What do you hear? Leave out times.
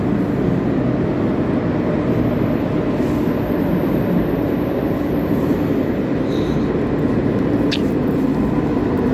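KTX high-speed train pulling in alongside the platform.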